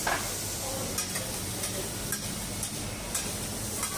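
Seafood sizzling on a steel flat-top griddle, with metal spatulas scraping and clicking against the plate every half second or so.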